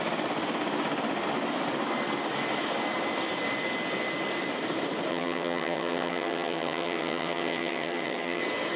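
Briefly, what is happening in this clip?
Sikorsky UH-60 Black Hawk helicopter running on the ground with its rotor turning. Its twin turboshaft engines give a steady, high turbine whine over a constant rushing noise.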